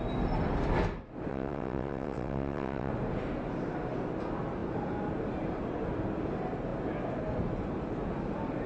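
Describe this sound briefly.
London Underground train heard from inside the carriage.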